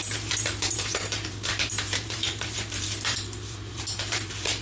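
A deck of cards being shuffled by hand: a quick, irregular patter of soft card clicks and taps, over a steady low electrical hum.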